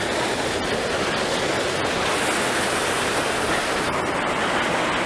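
Ocean surf breaking and washing up onto the beach and rocks: a steady rush with no distinct crashes.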